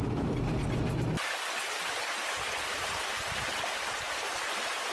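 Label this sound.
truck interior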